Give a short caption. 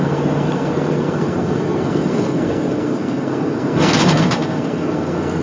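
Engine and road noise heard inside the cab of a heavy vehicle driving along, the engine pitch slowly falling and rising as it changes speed.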